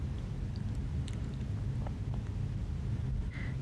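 Steady low room rumble with a few faint, small clicks of pottery and glass items being handled on a wire shelf.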